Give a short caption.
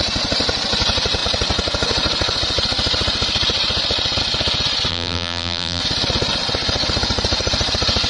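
Bench-mounted circular saw ripping a teak log lengthwise: steady machine running and blade cutting.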